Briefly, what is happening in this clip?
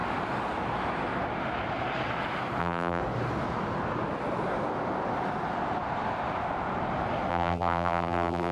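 Motorway traffic passing below: heavy goods lorries and cars, a steady rush of tyre and engine noise that swells and eases a little as vehicles go by.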